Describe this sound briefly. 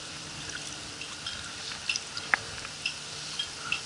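Wet magnet-fishing rope being hauled in hand over hand, with faint drips and scattered small clicks and rustles as the rope is pulled and coiled.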